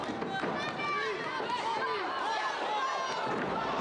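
A crowd of spectators shouting and yelling over one another, many voices at once.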